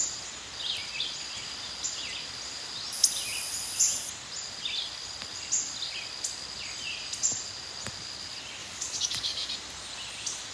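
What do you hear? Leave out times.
Birds chirping and calling in short, scattered phrases over a steady high-pitched buzz that drops out now and then.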